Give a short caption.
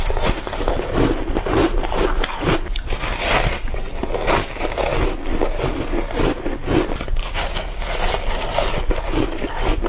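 Soft ice being bitten and chewed close to a clip-on microphone, with continuous irregular crunching and crackling as it breaks between the teeth.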